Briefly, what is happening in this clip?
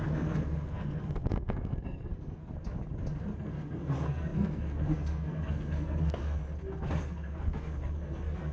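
Vintage Glasgow Corporation Tramways electric tram running along its street track: a steady low rumble and hum, with occasional clicks and knocks.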